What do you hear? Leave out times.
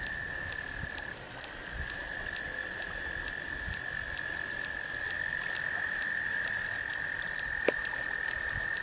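A chorus of many tree frogs calling at once, blending into one steady, high-pitched ringing sound.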